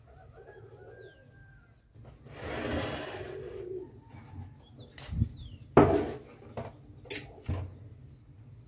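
A dove cooing, with a few faint high bird chirps. From about five and a half seconds in, several sharp knocks as a plate and a cutting board are handled and set down on a wooden table; the loudest knock comes about six seconds in.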